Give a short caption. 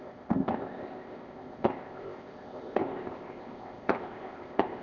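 Distant fireworks going off.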